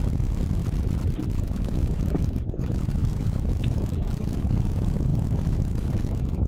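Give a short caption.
Steady low rumble aboard a fishing boat at sea: the boat's engine running with wind buffeting the microphone.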